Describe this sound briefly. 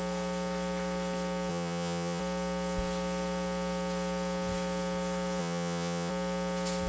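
Steady electrical mains hum with a buzzy stack of overtones.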